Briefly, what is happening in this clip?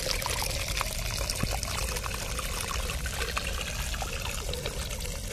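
Borewell water pouring out of a pipe outlet and splashing over rocks and the ground in a steady rush.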